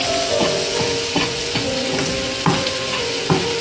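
Seasoned lobster heads sizzling in a frying pan while a metal spoon stirs them, knocking and scraping against the pan several times.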